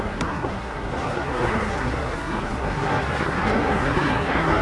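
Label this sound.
street ambience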